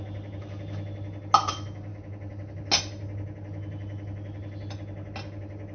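Steel oil bottle and stainless steel kadai handled as cooking oil is poured into the empty pan: four sharp metallic clinks, the loudest about one and a half seconds in, over a steady low hum.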